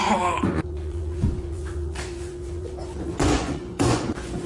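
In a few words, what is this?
rubber ball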